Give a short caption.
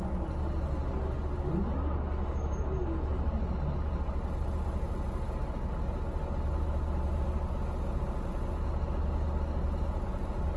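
Bus's MAN D2866 inline-six diesel engine running steadily with a deep, slowly pulsing rumble, heard from inside the cabin.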